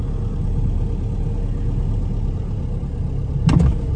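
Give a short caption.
Dodge Neon Sport Coupé's four-cylinder engine running steadily at low speed, heard from inside the cabin, with a low rumble.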